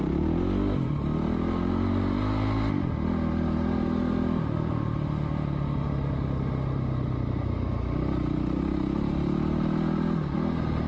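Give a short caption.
Dirt bike engine running while riding along a trail, revving up and down.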